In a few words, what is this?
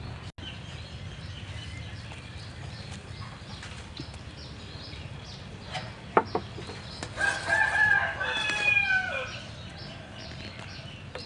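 rooster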